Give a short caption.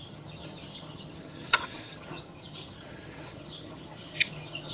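Scattered sharp clicks and crunches of puppies chewing on pork trotter pieces.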